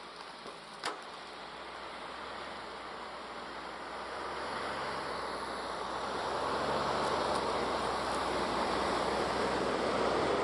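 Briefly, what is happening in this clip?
GAZ Sobol 4x4 van with automatic gearbox driving through deep untracked snow in low range with all differential locks engaged, on tyres aired down to about half an atmosphere. Its engine hum and the noise of the van pushing through the snow grow steadily louder as it approaches and passes close by.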